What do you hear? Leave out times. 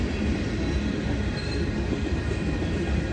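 Freight train of tank cars rolling slowly past at close range: a steady low rumble of steel wheels on rail.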